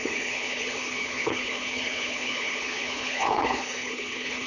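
Electric hand mixer running steadily with a single beater, beating eggs in a bowl. Two short knocks sound over the whir, the louder one about three and a half seconds in.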